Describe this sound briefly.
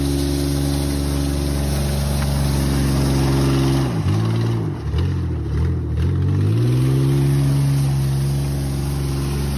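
Ford Bronco II's V6, with no exhaust on it, revved hard over and over as the truck spins its tyres through loose gravel.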